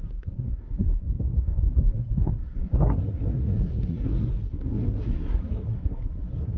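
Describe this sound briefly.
Wind buffeting the microphone in a steady low rumble, with a few short crunches mixed in.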